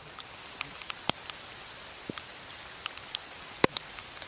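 Raindrops tapping on a Garmin VIRB 360 action camera: sharp, irregular ticks over a steady hiss of rain.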